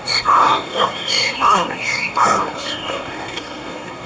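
Donkey braying: a run of honking calls about every half second that grow fainter and stop about two and a half seconds in, leaving the trickle of a shallow stream.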